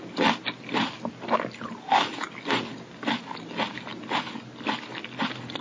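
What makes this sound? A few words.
chewing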